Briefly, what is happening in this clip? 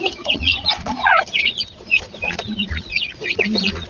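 A brood of francolin chicks calling constantly with short, high chirps and peeps while pecking and scratching at loose soil and feed, with many small ticks and clicks.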